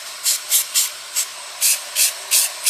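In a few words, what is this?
spray paint can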